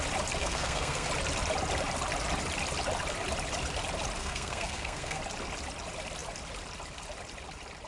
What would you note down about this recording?
A small river is flowing from the pastures and to the Seine river.